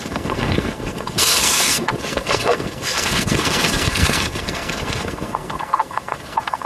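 Cloth rubbing over the metal of a lathe's bed in two bouts, a short louder one about a second in and a softer, longer one a little later, with scattered light clicks and knocks of handling. The machine is not running.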